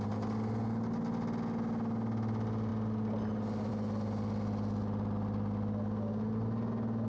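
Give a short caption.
Pettibone mobile crane's engine running steadily.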